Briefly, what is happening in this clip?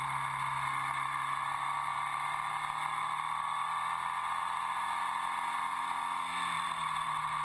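Ducati Sport 1000's air-cooled 992 cc L-twin engine running under way. The engine note dips briefly and climbs again several times as the revs change.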